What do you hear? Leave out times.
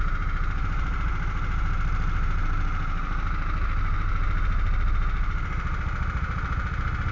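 Racing kart engine idling steadily with the kart standing still.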